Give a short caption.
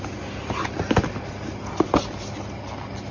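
Cardboard projector box and its packaging being handled.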